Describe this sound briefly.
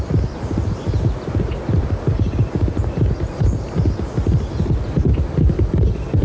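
A horse's hooves clip-clopping quickly, a dense, uneven run of dull thuds that continues throughout.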